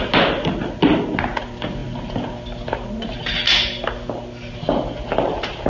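Scattered soft taps and knocks of people and a dog moving about on rubber floor matting, the sharpest near the start and about half a second in.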